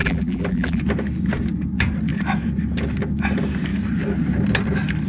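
Scattered light clicks and knocks of plastic and metal parts being handled while a truck radiator's fan shroud and line clips are fitted, over a steady low hum.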